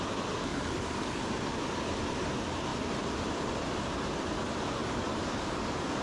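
Fast-flowing river rushing steadily over rocks, an even roar of moving water.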